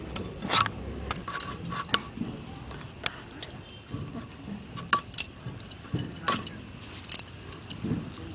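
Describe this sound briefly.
Fish scales being scraped off a whole bhetki (barramundi) against a bonti blade: irregular crisp scraping strokes and clicks of scales flicking off, with a few sharper clicks along the way.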